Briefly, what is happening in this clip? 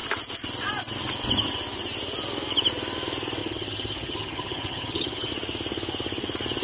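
Steady high trilling of insects, overlaid by quick runs of short, sharp high chirps from bulbul nestlings begging at the nest.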